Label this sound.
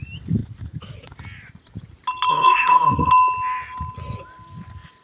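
goats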